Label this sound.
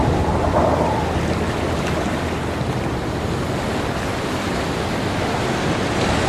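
ocean waves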